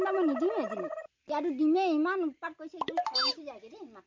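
A woman's loud voice with strongly wavering, swooping pitch. It breaks off abruptly a little over a second in, then resumes, with a short sharp rising sweep of sound just after the three-second mark.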